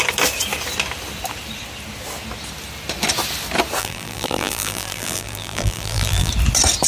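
Scattered clicks and knocks of a strap wrench and hands working the plastic union fitting on a pool pump's inlet pipe, with a low rumble in the last couple of seconds.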